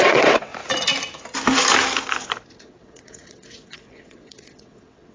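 Oiled tortilla chips shaken inside a lidded plastic food container, rattling and clattering in two loud bursts. The sound stops short about halfway through.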